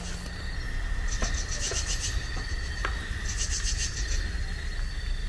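Footsteps scuffing along a dirt and gravel path, with a steady thin high tone and two short bouts of rapid high-pitched trilling.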